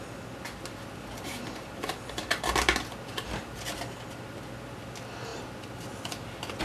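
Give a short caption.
Cardstock pieces being handled and pressed together by hand: faint, scattered rustles and light taps.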